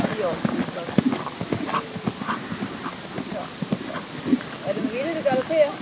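Horse's hooves beating on soft dirt at a canter, the knocks thinning out as the horse moves away. Voices come in near the end.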